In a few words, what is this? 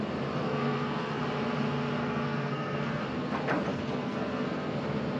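excavator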